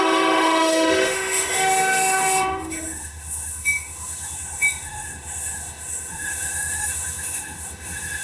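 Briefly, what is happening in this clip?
Diesel locomotive horn sounding the grade-crossing signal: two long blasts, a short one and a final long one, over the regular ringing of the crossing-signal bell.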